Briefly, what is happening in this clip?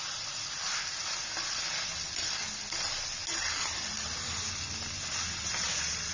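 Chicken masala sizzling in an aluminium pressure cooker as it is cooked down to reduce the gravy, stirred with a metal ladle that scrapes along the pot and knocks against it a few times.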